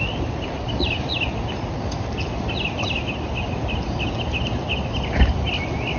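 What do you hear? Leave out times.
Small birds chirping in quick repeated phrases over a steady low outdoor rumble.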